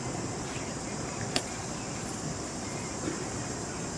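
Steady high-pitched insect chorus, with a single sharp click about one and a half seconds in.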